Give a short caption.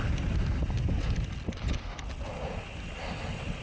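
Wind buffeting the microphone of a mountain bike running down a dirt flow trail, mixed with tyre noise and short rattles from the bike over bumps.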